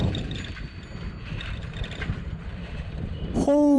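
Bicycle rolling along a dirt lane: a low rumble of tyres and wind on the microphone, with a light mechanical rattle and ticking from the bike. A man's voice cuts in near the end.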